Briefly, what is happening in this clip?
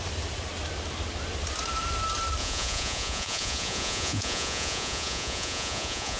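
Rustling and handling of a leafy branch against a steady low rumble.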